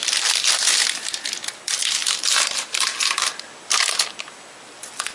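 Foil trading-card pack wrapper crinkling and tearing as it is worked open by hand, a tough, reinforced wrapper. It comes in a run of sharp crinkly bursts that stop about three and a half seconds in, with a few small rustles near the end.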